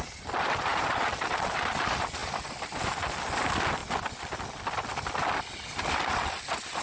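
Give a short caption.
Gale-force wind buffeting the phone's microphone in uneven gusts, with cars hissing past on the rain-soaked road.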